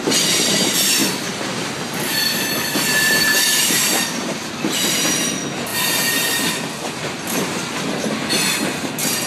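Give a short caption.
A loaded coal train's hopper cars rolling past at close range. Their steel wheels squeal high-pitched again and again over a steady rumble and clatter of wheels on the rails.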